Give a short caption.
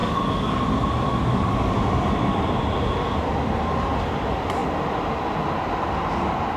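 Muni Metro light-rail train running in the underground station: a steady rumble.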